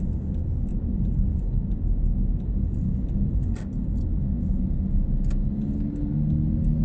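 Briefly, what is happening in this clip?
Car engine and tyre noise heard from inside the cabin while driving, a steady low rumble.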